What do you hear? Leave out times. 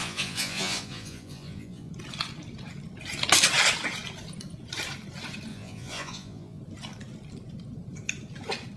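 Wrapping paper and metallic foil crinkling and rustling as they are shifted about, in several separate bursts.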